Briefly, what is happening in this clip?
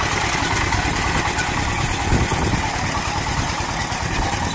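Engine of a two-wheel walk-behind tractor running steadily under load, pulling a single-row potato harvester through the soil.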